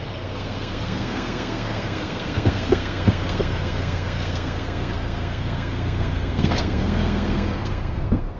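Compact SUV engine running as the car rolls slowly onto grass and stops; the engine is switched off a little after the middle, and a few short clicks follow.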